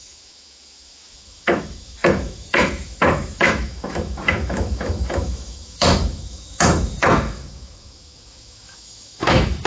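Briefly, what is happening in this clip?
Hammer driving nails into wooden planks in repeated runs of sharp blows with short pauses between.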